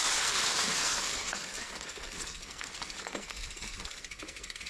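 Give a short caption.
Mountain bike coasting on a dirt trail.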